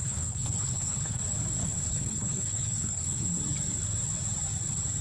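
Steady outdoor ambience: a continuous high-pitched insect drone over a low, even rumble.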